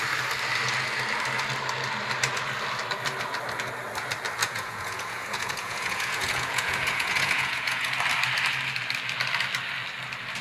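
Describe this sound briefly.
H0-scale model train running on the layout's track: a steady rushing whir with many small clicks from the wheels on the rails and a low motor hum.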